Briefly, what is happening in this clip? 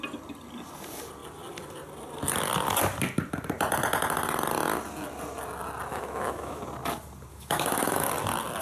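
Kittens playing on a hardwood floor: paws scampering and scuffling, and small toy balls knocking and rolling, in several irregular bursts.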